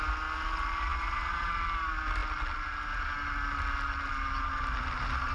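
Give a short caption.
Racing kart engine from on board at full race speed, its pitch climbing along each straight and falling back into the corners.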